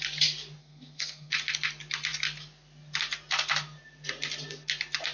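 Computer keyboard being typed on in short runs of keystrokes with brief pauses between them, over a low steady hum.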